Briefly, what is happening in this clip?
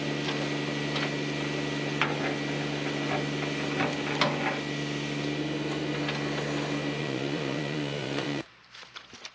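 Compact tractor engine running at a steady speed, with a few sharp knocks.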